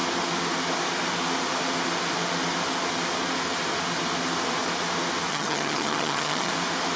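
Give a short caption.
Steady, even hiss of background noise with a faint low hum underneath, no speech.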